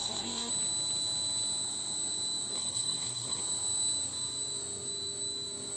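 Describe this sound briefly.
Screw air compressor running loudly and steadily, with a high whine over a noisy hiss.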